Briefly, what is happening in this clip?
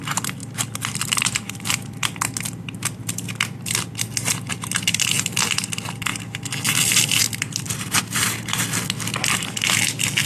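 A lollipop wrapper being crinkled and torn off by hand. Scattered sharp crackles come first.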